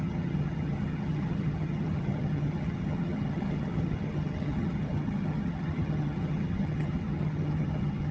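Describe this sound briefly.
Cabin noise inside a Boeing 737-800 while it taxis: the steady hum of its CFM56 turbofan engines at low thrust, with a thin, steady high whine.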